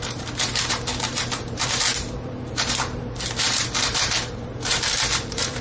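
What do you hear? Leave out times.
5x5 Rubik's cube being turned fast by hand: rapid bursts of plastic clacking as the layers rotate, broken by short pauses. A faint steady hum lies underneath.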